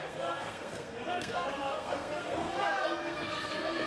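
Several people shouting in a large echoing hall during a kickboxing bout, with one sharp impact, such as a strike landing, about one and a half seconds in.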